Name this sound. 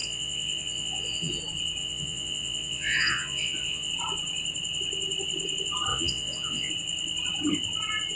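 room tone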